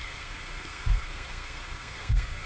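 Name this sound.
thumps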